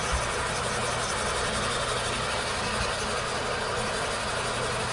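Fine-grit wet sandpaper rubbed by hand over a cured gelcoat repair patch on a fiberglass bathtub: a steady, soft hiss.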